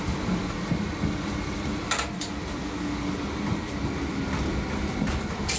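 Electric local train running and slowing under electro-pneumatic braking, heard from inside the driver's cab: a steady heavy rumble with a low hum, and a few brief sharp sounds about two and five and a half seconds in.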